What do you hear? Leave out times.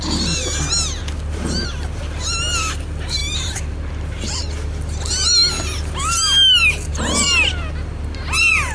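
Two-week-old Angora kittens mewing: a dozen or so short, thin, high-pitched cries that rise and fall in pitch.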